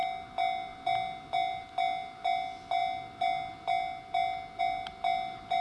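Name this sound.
crossing bell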